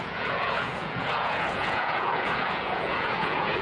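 McDonnell Douglas CF-18 Hornet in flight, its twin General Electric F404 turbofan engines making loud, steady jet noise as the fighter climbs.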